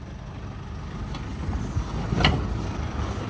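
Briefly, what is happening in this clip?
A four-wheel drive's engine running under load on a steep, rutted off-road climb as the vehicle struggles for traction.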